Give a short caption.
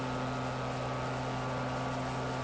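Engine idling steadily with an even low throb.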